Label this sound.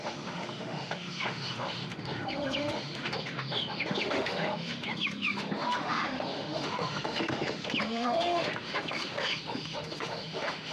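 chicken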